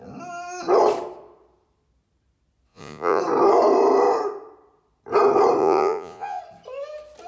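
American Staffordshire Terrier barking in excitement: rising whines leading into a sharp bark about a second in, then two long, loud, drawn-out howling barks, and whining again near the end.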